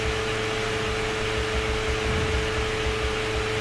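Steady background hiss with a constant mid-pitched hum running under it, the noise floor of the lecture recording while nobody speaks.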